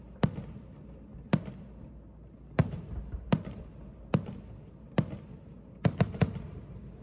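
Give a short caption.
Fireworks bursting.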